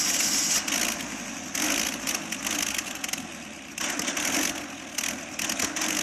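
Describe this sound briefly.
Sawmill engine running loud and fast.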